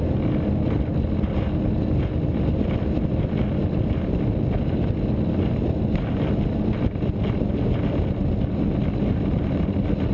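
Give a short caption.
36 ft Cigarette Gladiator powerboat running steadily under power: a constant engine drone with two steady low tones, mixed with wind on the bow-mounted microphone.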